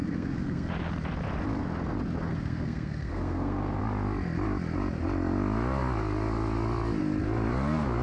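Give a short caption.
Dirt bike engine racing around a motocross track, its pitch climbing and dropping again and again as the rider opens the throttle, shifts and rolls off.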